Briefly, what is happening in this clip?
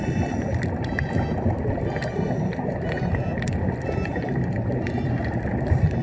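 Underwater sound picked up by the camera's own microphone: a steady low rush of water against the housing.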